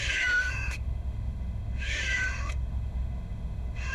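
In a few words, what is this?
cat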